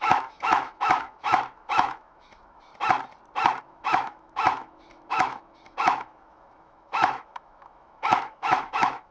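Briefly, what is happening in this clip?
Boots squeaking and crunching in cold, packed snow.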